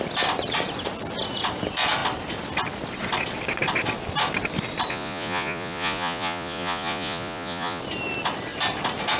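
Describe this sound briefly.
Small birds chirping and calling, with many short sharp clicks scattered throughout.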